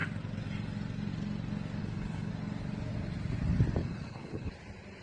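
An unseen motor vehicle's engine running steadily, growing louder around three and a half seconds in with a few thumps before it drops away. A short high chirp sounds near the start.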